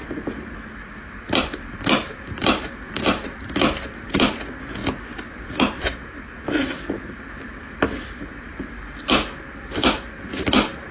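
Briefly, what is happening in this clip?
Kitchen knife chopping garlic cloves on a bamboo cutting board.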